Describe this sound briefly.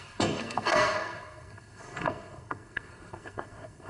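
Sharp knocks of wood and metal.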